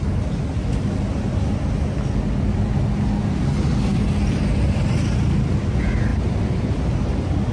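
Street traffic: cars and motorcycles idling and moving slowly past, a steady low rumble with an engine hum. A vehicle passes close and louder around the middle.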